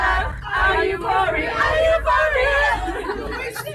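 A busload of people talking and shouting over one another, loud and unintelligible, over the low steady rumble of the coach.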